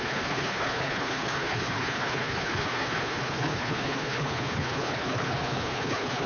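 Several dhol drums beaten together in a fast, dense rhythm, so loud and close that the strokes blur into a continuous din.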